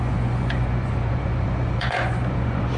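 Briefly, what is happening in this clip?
Small parts being handled on a workbench while soldering a wire to an XT60 connector.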